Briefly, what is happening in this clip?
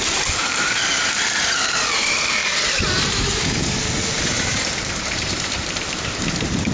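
Electric shopping-cart go-kart driving on wet pavement.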